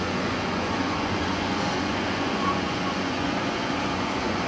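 Large heavy-duty lathe running: a steady mechanical drone with a low hum and even noise, unchanging throughout.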